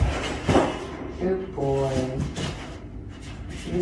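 A woman's short wordless hum or murmur, with faint quick scuffling noises around it.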